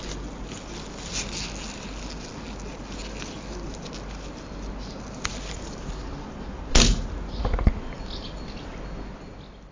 Klöpfblumen auf Handrücken, typische Alpblume
Chlöpfblueme zum verchlöpfe uf dr Alp im Wallis.